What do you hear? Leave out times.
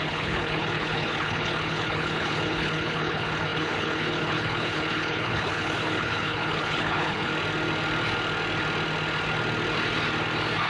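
A steady motor hum with an even, unchanging pitch, broken by a few faint clicks.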